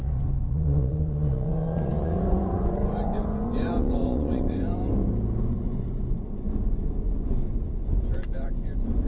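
Ferrari 488's twin-turbo V8 heard from inside the cabin, its pitch rising steadily as the car accelerates, dropping back a little past halfway, then climbing again near the end.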